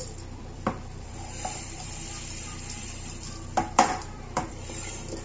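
Couscous grains tipped from a plate into a stainless steel couscoussier, with a few light knocks of the plate against the pot, the loudest about four seconds in.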